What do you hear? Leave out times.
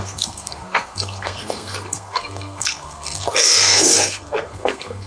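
Close-up eating sounds of squid ink spaghetti: wet chewing and lip-smacking.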